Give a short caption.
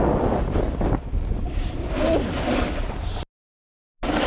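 Wind buffeting the microphone of a camera moving fast downhill, mixed with the hiss and scrape of edges sliding on hard-packed groomed snow.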